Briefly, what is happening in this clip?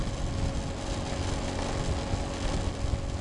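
Small motorcycle engine running steadily at road speed, with wind buffeting the microphone.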